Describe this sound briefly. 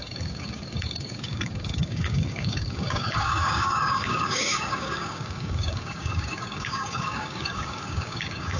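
Small wheels rolling over a concrete sidewalk, with a steady clatter of rattling and jingling and irregular low bumps as the frame jolts along.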